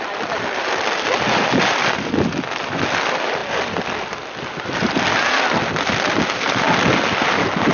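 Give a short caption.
Rain and wind noise on the microphone.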